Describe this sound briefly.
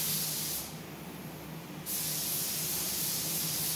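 Compressed-air gravity-feed spray gun hissing as it sprays paint in two passes.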